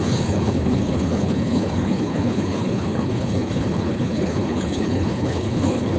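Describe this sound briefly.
Freight train of open-top gondola cars rolling past, a steady loud noise of steel wheels running on the rails.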